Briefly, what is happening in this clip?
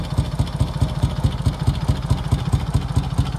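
Vincent 998 cc V-twin motorcycle engine idling with a steady, even beat after its first start following winter storage.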